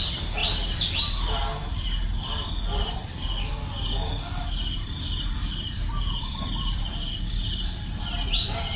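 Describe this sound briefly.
Insects trilling steadily, a continuous high buzz under a regularly repeating pulsed chirp, with scattered bird chirps and a few short clicks.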